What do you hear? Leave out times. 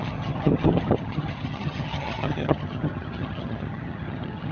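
Car engine and road noise heard from inside the moving car, steady.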